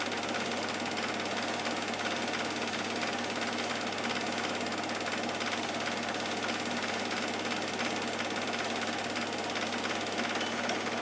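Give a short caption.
Cine film projector running: a steady, fast mechanical clatter and whir from the film transport, with no change through the whole stretch.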